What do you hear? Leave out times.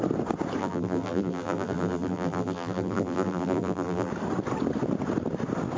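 Steady rushing noise of wind and choppy lake water, even throughout with no pitched engine tone.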